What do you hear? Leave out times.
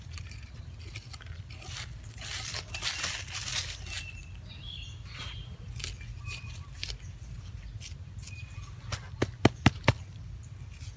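Leaves rustling and a small blade striking and scraping dry soil.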